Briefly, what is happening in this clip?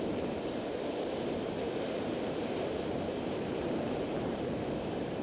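Dirt bike engine running steadily under way on a dirt singletrack trail, heard from the rider's helmet camera as a loud, even rush without pauses.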